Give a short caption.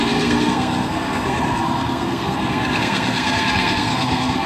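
A motor engine running steadily in the background.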